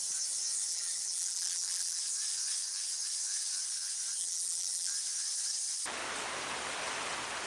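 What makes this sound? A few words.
angle grinder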